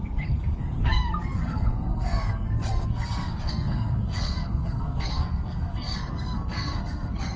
Montreal: St. Lawrence River at Verdun - St. Lawrence River at Verdun
equipment used: IRiver IFT-300 MP3 Player
Seagulls screaming on the ice of freezing St. Lawrence River at Verdun
QC, Canada, 15 February 2006, 17:00